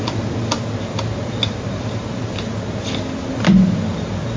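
Trading cards being flipped through by hand: faint, light clicks of card edges about once or twice a second, then one louder tap about three and a half seconds in.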